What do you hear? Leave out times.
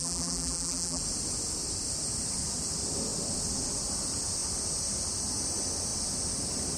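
Steady, high-pitched shrill of a summer insect chorus, unbroken throughout, over a faint low rumble.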